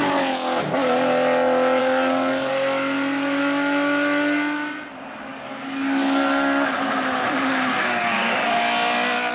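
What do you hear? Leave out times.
Hill-climb race cars at full throttle, one after another, each engine revving up hard and stepping back down at gear changes as the car climbs through the bends. About four passes follow each other, with a brief dip between cars.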